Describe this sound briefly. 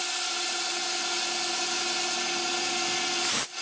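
Hercus PC200 small CNC lathe running as it turns an acetal roller: a steady whine of the drive with several pitches, broken by a few sharp clicks.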